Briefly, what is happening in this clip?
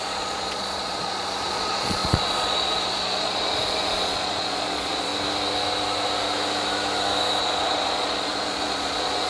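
Bosch Easy Aquatak 120 pressure washer switched on.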